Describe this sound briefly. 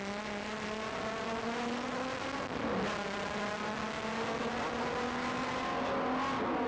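BMW 635 CSi race car's straight-six engine at racing speed. Its pitch climbs through each gear and drops sharply at the shifts and going into bends, about half a dozen times.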